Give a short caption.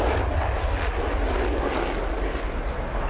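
Panavia Tornado GR4's twin jet engines in afterburner during a takeoff climb-out.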